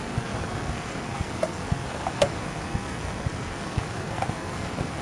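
Underwater ambience heard through a dive camera: a steady hiss with scattered small clicks and ticks at irregular intervals.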